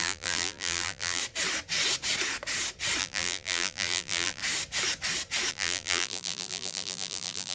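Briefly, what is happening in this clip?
2000-grit wet-and-dry sandpaper, damp with WD-40, rubbed by hand up and down a chrome motorcycle fork tube to smooth out rust pitting.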